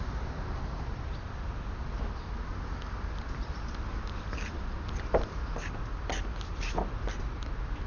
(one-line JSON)
{"title": "islands tail, Mitte, Berlin, Germany - time map", "date": "2015-09-02 13:53:00", "description": "... on the hull of the ship\nSonopoetic paths Berlin", "latitude": "52.51", "longitude": "13.41", "altitude": "32", "timezone": "Europe/Berlin"}